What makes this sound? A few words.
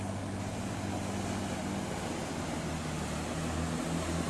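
ship at sea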